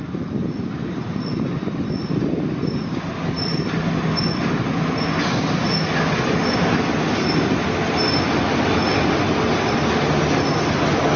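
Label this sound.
train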